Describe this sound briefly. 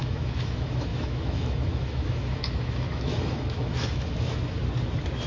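A steady low machine hum, with soft eating sounds over it: chewing and a few light clicks of a plastic fork against a plastic food container.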